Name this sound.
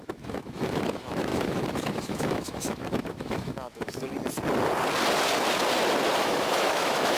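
stream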